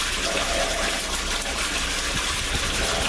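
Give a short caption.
Shower spray running steadily onto a shower pan, with a faint hum from a small electric drain pump underneath priming to suck away the pooled water.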